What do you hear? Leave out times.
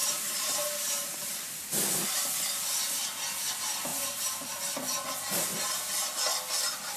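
Water sprayed from a hose nozzle onto a hot steel griddle, hissing and sizzling into steam. It starts as one long hiss.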